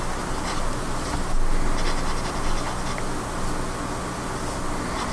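Broad-nibbed Lamy Safari fountain pen writing on paper: the quiet, continuous scratch of the nib forming words, with a brief low thump about one and a half seconds in.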